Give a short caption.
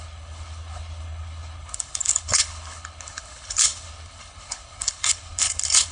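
Dry split firewood being torn and snapped apart by hand into kindling.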